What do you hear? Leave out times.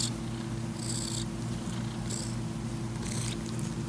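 Cat purring steadily while suckling on sheepskin fur as if nursing.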